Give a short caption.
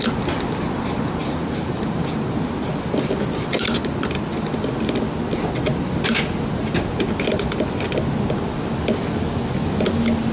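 Scattered small clicks and taps as a hand handles the oil extractor pump's hose fitting and clamp.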